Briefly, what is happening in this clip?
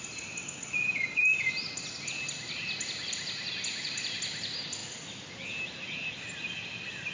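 A spring morning chorus of several songbirds: repeated trilled songs overlap throughout.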